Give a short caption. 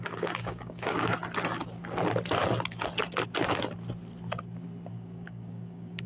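Plastic snack bags crinkling and rustling in irregular bursts as they are handled and opened.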